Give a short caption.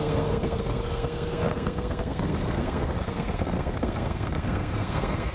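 Triumph Street Triple's inline three-cylinder engine running under way, heard with wind noise on the helmet microphone.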